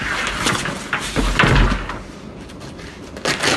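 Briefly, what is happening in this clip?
A large foam climbing crash pad is flipped over onto a table, its nylon cover rustling and scraping.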